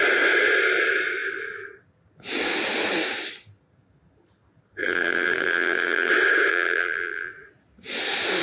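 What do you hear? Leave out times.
A man taking slow, deep, audible breaths into the diaphragm while holding a stretch.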